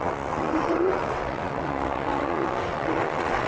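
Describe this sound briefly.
Old Johnson outboard engine running near full throttle, its pitch surging up and down, with the propeller churning the water. The throttle has apparently stuck wide open.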